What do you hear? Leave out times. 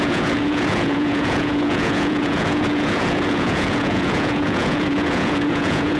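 Weaving looms running in a weaving shed: a loud, steady mechanical din with a constant hum underneath.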